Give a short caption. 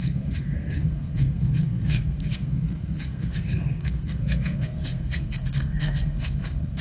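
Kingfisher nestlings begging in the nest burrow.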